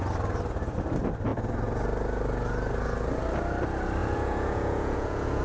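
ATV engine running steadily under way over a rocky gravel trail, its level dipping briefly about a second in.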